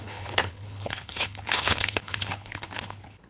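Plastic packaging crinkling and rustling as a cardboard product box is opened and its contents handled: a run of irregular crackles that stops shortly before the end.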